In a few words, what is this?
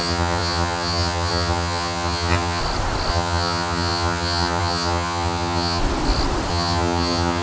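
cricket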